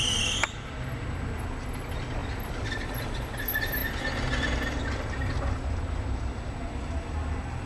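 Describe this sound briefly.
Outdoor street ambience with a steady low rumble.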